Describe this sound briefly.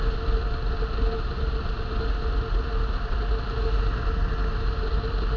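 Steady engine and road noise of a vehicle driving: a constant hum over a low rumble, unchanging throughout.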